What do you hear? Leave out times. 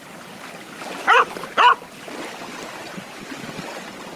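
Corgi barking.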